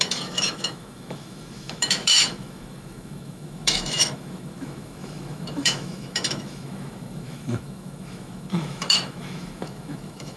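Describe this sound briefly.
Cutlery and china clinking at a dinner table: irregular light clinks of utensils against plates and dishes, over a low steady hum.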